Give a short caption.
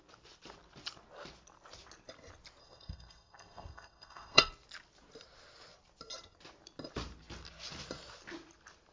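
Close-up eating sounds: slurping and chewing instant noodles, with forks and spoons clinking against plates.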